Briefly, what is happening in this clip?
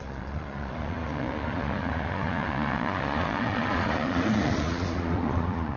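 A car drives past.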